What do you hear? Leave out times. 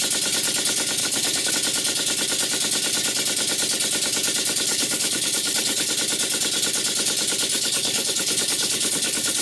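Stuart Models beam engine running fast on compressed air, giving a rapid, even clatter of knocks from its moving parts. The clunkiness is what the owner puts down to the valve in the valve chest needing adjustment after the rebuild.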